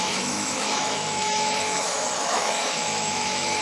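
Dyson Cyclone V10 cordless stick vacuum running on its lowest power setting: a steady whine over an even rush of air.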